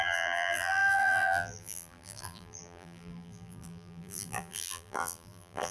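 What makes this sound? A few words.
rooster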